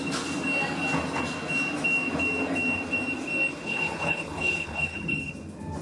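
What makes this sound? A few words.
metro train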